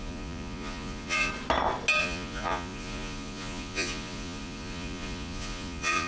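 Large metal ladle stirring chicken pieces in a stainless steel pan, knocking against the pan with about six ringing clinks, most of them between one and three seconds in and one near the end.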